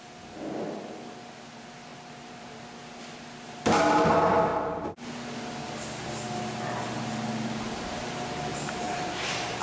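A steady mechanical hum carrying two faint steady tones. About halfway through it is broken by a loud pitched sound lasting about a second, which stops abruptly.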